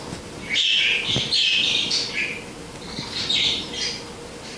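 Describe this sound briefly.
Budgerigar chirping and twittering in short high bursts.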